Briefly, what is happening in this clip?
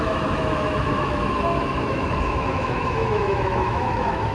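JR East E233-series and E231-series electric commuter train braking into a station: the traction motors and inverters whine, their pitch slowly falling as the train slows, over steady wheel-on-rail noise.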